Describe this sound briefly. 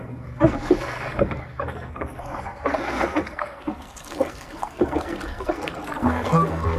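Double-bladed paddle dipping into calm water in irregular strokes from a sit-on-top kayak, with water trickling and dripping off the blades.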